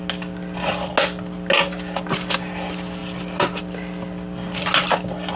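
Kraft-paper card being folded and creased with a bone folder on a cutting mat: several sharp taps and knocks, the loudest about half a second in, with light rubbing of paper between them. A steady low hum runs underneath.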